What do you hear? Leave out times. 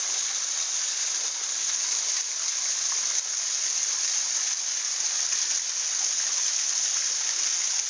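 Low-flow mountain waterfall.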